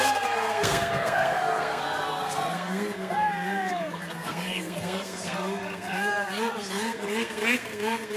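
Off-road engines revving, the pitch rising and falling. From about five seconds in, the throttle is blipped over and over, about two revs a second, above a steady lower engine note.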